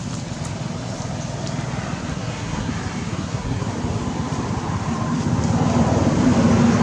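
Road traffic noise: a passing motor vehicle's engine and tyres, a steady hum that grows louder over the last couple of seconds as the vehicle draws near.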